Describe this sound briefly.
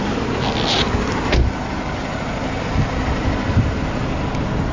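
Mercedes-Benz C180 Kompressor idling steadily, with a handful of sharp clunks from its doors and boot lid being worked.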